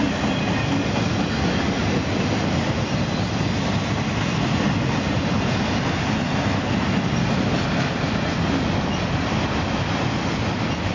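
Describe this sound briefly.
Double-stack intermodal freight train's container well cars rolling past at steady speed: a continuous rumble of steel wheels on rail with clickety-clack over the rail joints.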